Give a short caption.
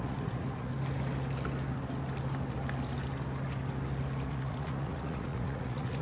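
Steady low drone of a passing Ro-Ro passenger ferry under way.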